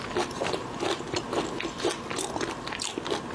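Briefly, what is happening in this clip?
Close-miked eating of soy-sauce-marinated raw shrimp: wet, irregular chewing and biting, with a constant run of small clicks and crackles.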